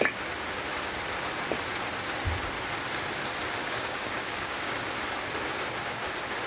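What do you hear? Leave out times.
Packing tape tearing and cardboard rustling as a firewood box is opened, with a few clicks. This gives way to a steady outdoor hiss broken by a couple of sharp knocks.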